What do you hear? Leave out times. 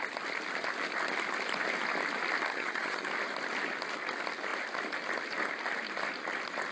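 A large audience applauding.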